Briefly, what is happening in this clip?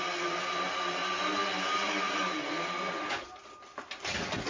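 Bicycle on an indoor trainer, its rear wheel spinning with a steady whir that wavers slightly in pitch.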